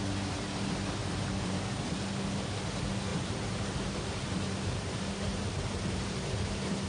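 Waterfall pouring down a rock chute into a plunge pool: a steady, even rush of falling water.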